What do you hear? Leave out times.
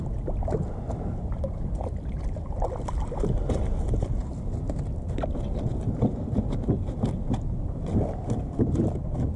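Wind buffeting the camera's microphone in a steady low rumble, with scattered knocks and taps from handling gear in a plastic kayak.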